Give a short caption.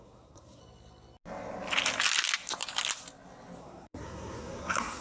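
A car tyre rolling over and crushing crunchy foods such as peanut brittle on asphalt.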